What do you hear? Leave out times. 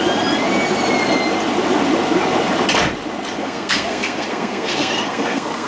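Small internal aquarium moving-bed filter running, its sintered glass media balls packed in tight so they vibrate rather than tumble: a steady churning water noise.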